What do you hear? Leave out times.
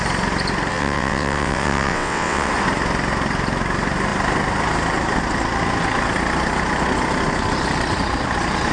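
Go-kart engine running at racing speed, heard from a camera mounted on the kart under a loud, steady rush of noise; the engine's pitched note comes and goes as the kart laps.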